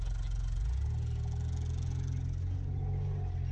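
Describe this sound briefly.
Mitsubishi Pajero's engine running, heard from inside the cabin as a deep, steady drone.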